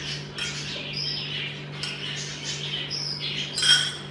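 Small birds chirping on and off in the background over a steady low hum, with one sharp clink about four seconds in, the loudest sound.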